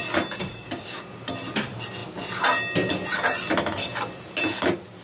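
Metal spatula stirring and scraping a thick prawn-head paste mixture around an aluminium kadai, in irregular strokes against the pan. The scraping stops about four and a half seconds in.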